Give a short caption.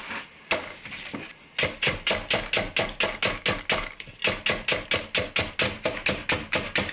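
A broad cleaver chopping a Japanese long green onion on a wooden cutting board.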